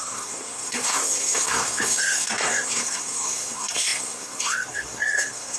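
Metal spatula clinking and scraping on a propane grill's grate while burgers sizzle, as onion slices are set on them. A few short high chirps sound in the background.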